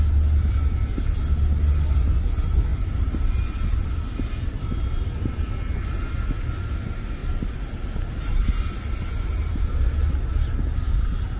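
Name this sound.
engine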